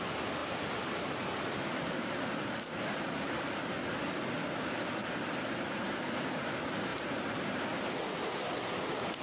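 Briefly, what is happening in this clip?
River water rushing over rocks in shallow rapids: a steady, unbroken rush.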